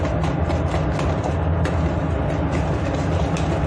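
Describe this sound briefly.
A whisk stirring chocolate cake batter in a plastic bowl, its wires clicking lightly and irregularly against the bowl, over a steady low hum.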